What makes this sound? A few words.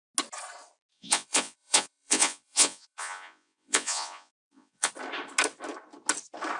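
magnetic balls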